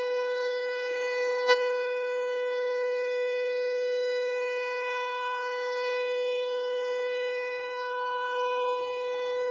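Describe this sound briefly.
American Signal T-128 rotating outdoor warning siren sounding its Alert signal: one steady, unchanging tone. It swells and fades slightly in loudness as the horn turns toward and away from the listener.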